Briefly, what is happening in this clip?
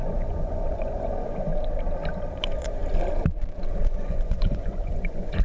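Muffled rushing and gurgling of water around a camera held underwater, with a steady hum running through it.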